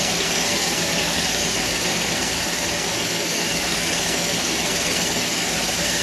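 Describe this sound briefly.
Sawmill engine running steadily.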